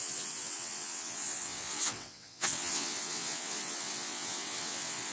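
Garden hose jet spraying hard onto a pool cage screen, a steady hiss of water blasting leaves off the screen. The spray sound drops out briefly about two seconds in, then comes back.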